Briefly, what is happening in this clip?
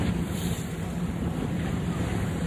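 A boat's engine running at a steady drone, with wind buffeting the microphone and choppy sea water washing around the hull.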